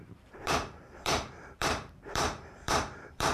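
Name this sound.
hammer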